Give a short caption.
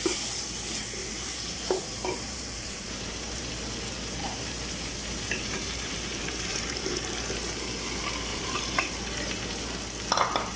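Chicken pieces and tomato paste frying in oil in a stainless steel pot.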